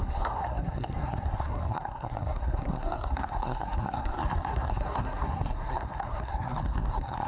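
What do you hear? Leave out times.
Wind rumble on a bike-mounted camera's microphone while cycling along a road.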